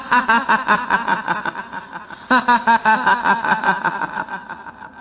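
A woman's cackling 'hihihi' laugh, the kuntilanak ghost's laugh, in two rapid runs of short pulses, each trailing off.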